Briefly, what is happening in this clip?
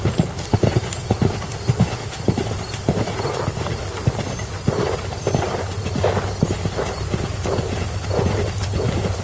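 Hoofbeats of an Irish Sport Horse mare under saddle, mostly cantering on gravelly arena footing: a steady repeating rhythm of hoof strikes.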